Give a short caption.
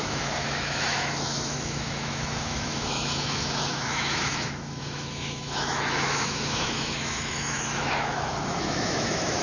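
Air blower running, blasting air over a wet car's paint and glass to dry it. The rush of air rises and falls several times as the nozzle moves over the body, over a steady motor hum.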